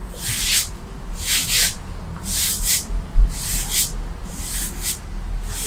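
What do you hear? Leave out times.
Hands rubbing rhythmically over skin or cloth in a back massage.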